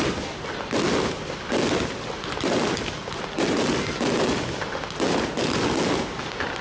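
Bolognese-style fireworks battery: aerial shells going off in a steady rhythm, a loud bang a little under every second, each trailing off before the next.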